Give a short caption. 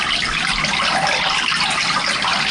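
Water steadily trickling as a pool drains into an unclogged culvert.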